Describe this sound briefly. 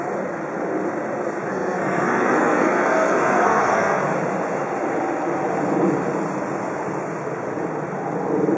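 Outdoor town ambience: a steady hum of distant road traffic.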